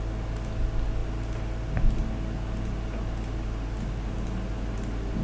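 A few faint computer mouse clicks, one about two seconds in standing out, over a steady low hum and hiss from the recording microphone.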